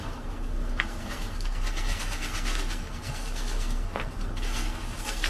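Light scraping and rubbing with a few sharp clicks, as of objects being handled in a small room.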